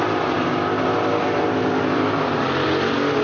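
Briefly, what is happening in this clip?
Turbocharged 2.3-litre four-cylinder Mustang making a full-throttle drag-strip pass.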